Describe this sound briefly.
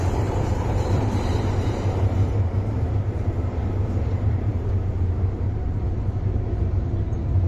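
MTR Island Line M-Train (Metro-Cammell CM-Stock) running in the tunnel, heard from inside the car: a loud, steady, thunder-like rumble of motors and wheels on the rails, from an old car with ageing machinery.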